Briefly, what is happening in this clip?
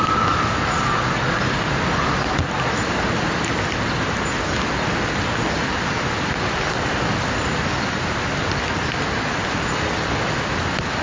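Steady rain with a hiss of city traffic behind it, and scattered sharp taps of drops landing.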